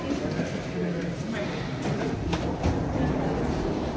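Rolling suitcase wheels rumbling along a corridor floor amid footsteps, with people's voices in the background and a few sharp clicks about halfway through.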